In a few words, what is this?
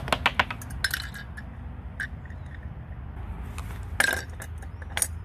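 bouncing ball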